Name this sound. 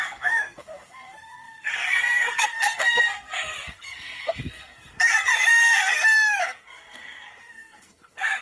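rooster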